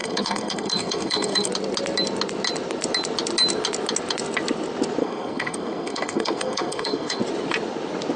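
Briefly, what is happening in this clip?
Hand ratchet wrench clicking in quick runs of strokes with short pauses, loosening a starter mounting bolt by hand.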